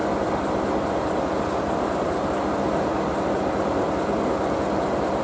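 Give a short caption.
DE10 diesel locomotive's V12 engine idling steadily, a constant low mechanical drone with steady pitched tones.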